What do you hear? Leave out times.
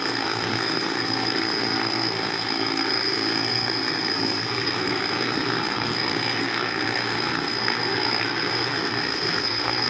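Avilus heavy-lift multirotor drone in flight, its coaxial rotor pairs on four arms making a steady rotor hum with a constant high-pitched motor whine.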